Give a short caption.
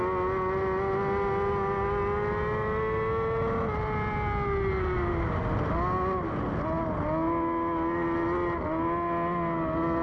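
A dwarf race car's high-revving motorcycle-based engine, heard on board at full race pace. The revs climb steadily down each straight.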